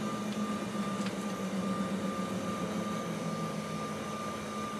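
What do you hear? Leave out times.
Cabin noise inside a Canadair Regional Jet taxiing after landing: the idling turbofan engines give a steady whine and low hum over the air-conditioning hiss.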